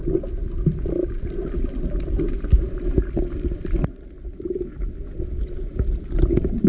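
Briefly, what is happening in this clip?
Muffled underwater noise picked up by a submerged action camera.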